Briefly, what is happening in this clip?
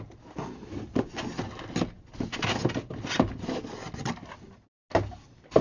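Shrink-wrapped cardboard boxes of trading cards being picked up, handled and set down on a table: irregular knocks and thunks among handling noise. The sound cuts to dead silence several times.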